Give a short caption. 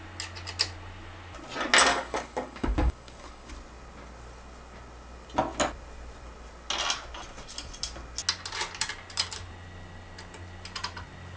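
Stamina Mini Exercise Bike being assembled by hand: scattered clicks, rubbing and knocks as metal bolts are threaded and steel stabiliser tubes are fitted to the frame on a wooden table.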